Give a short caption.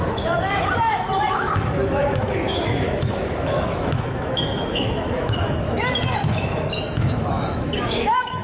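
Basketball game play in a gym: the ball bouncing on the hardwood floor amid players' and spectators' shouts and chatter, all echoing in the hall.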